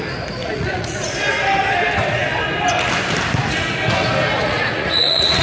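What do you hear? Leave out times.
Voices of players and spectators talking and calling out in a large, echoing gym, over knocks of a ball bouncing on the court.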